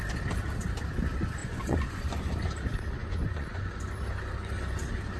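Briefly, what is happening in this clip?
Open-sided safari vehicle driving along a dirt track: a steady low rumble of engine and tyres, with small knocks and rattles from the bodywork.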